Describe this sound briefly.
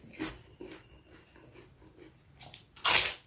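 Close chewing and crunching of food, with sharp crunches and mouth clicks scattered throughout.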